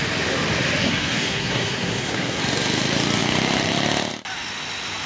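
Racing snowmobile engines at full throttle, their noise swelling for about four seconds as the sleds come down the drag strip; then an abrupt cut to a quieter, steadier engine hum.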